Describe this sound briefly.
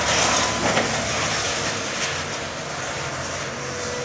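Demolition excavator's engine and hydraulics running steadily while its metal jaws tear into the building.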